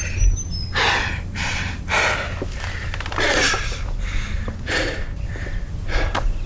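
A man breathing hard, with ragged gasping breaths in and out about every second to second and a half, as if out of breath or sobbing. A steady low wind rumble lies underneath.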